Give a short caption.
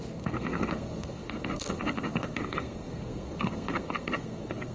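A hot glue gun's metal tip and a wax floor-repair crayon scratching and tapping on a laminate wood floor as the wax is melted into a dent.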